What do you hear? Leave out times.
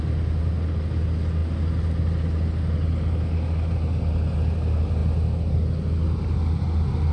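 Dashmesh combine harvester running at work while harvesting: a loud, steady deep engine drone with mechanical noise over it, continuous throughout.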